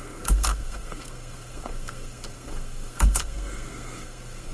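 Two quick double clicks on a computer, about three seconds apart, each with a faint low thump, over a steady low hum. The clicks come as the pen annotations are cleared and the slide moves on to the next problem.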